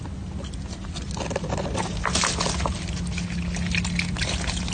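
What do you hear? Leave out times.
Hands rummaging in wet mud and dead leaves, with scattered rustles and small knocks.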